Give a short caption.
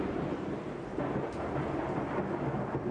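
Thunderstorm.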